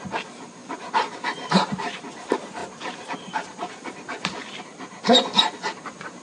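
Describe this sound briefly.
Bernese mountain dog panting in short, uneven breaths.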